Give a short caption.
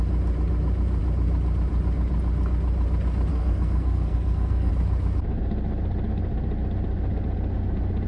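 A single-engine light aircraft's piston engine and propeller idling on the ramp, heard from inside the cabin as a steady low rumble.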